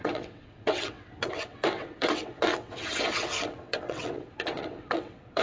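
Spatula scraping through mustard oil cake being roasted with coconut oil in a wok, stirred without pause so it does not burn: quick, irregular rasping scrapes against the pan, two or three a second, with one longer scrape about three seconds in.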